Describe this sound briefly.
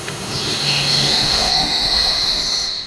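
A steady high-pitched night insect chorus, like crickets, over a low hum.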